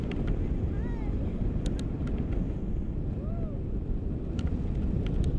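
Airflow rushing over the camera microphone during a tandem paraglider flight: a loud, steady, low rush. A few faint clicks and two short arching tones come through it, about one and three and a half seconds in.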